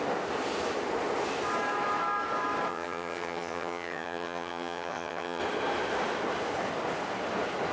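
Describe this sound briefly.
An E231 series electric train accelerating past on the track, with a steady run of wheel and rail noise and clicking.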